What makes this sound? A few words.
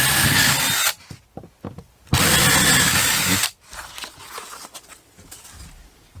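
drill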